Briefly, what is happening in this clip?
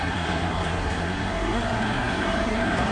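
Compact excavator's diesel engine running steadily while it moves a chained load on tracks.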